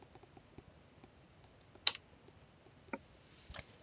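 A few faint, sparse clicks from computer keyboard keys and mouse buttons. The sharpest and loudest comes about two seconds in, with two softer ones about a second and a second and a half later, as an entered value is confirmed in the software.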